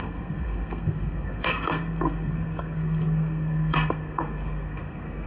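A metal tin can being handled over groceries: a few sharp clicks and taps, a pair a little under one and a half seconds in and another pair about three and a half seconds in, over a faint steady hum.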